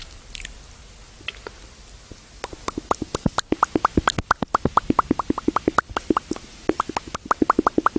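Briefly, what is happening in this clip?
Wet mouth sounds close to an earphone's inline microphone.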